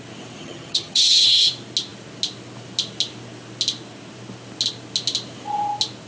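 A cicada gives short distress buzzes while being batted by a cat's paws. There is one longer buzz of about half a second near one and a half seconds in, then around ten brief, sharp buzzes spread over the next few seconds.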